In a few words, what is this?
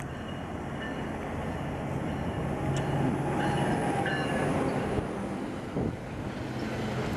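train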